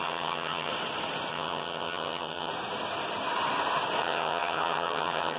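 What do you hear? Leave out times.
Lionel toy freight trains running on three-rail tubular track.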